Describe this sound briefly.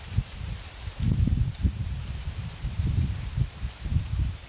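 Wind buffeting the microphone outdoors in irregular gusts.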